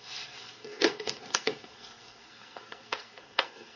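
Hands settling a ball python on a hard tabletop: a brief soft rustle, then a quick cluster of light clicks and taps about a second in, and a few single taps near the end.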